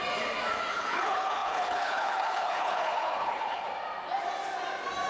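Crowd of spectators shouting and calling out, many voices overlapping continuously throughout.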